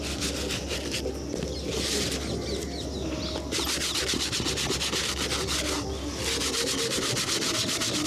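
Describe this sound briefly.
Rapid back-and-forth rubbing on a shoe's surface, in three long runs of quick strokes broken by short pauses, with a couple of light ticks.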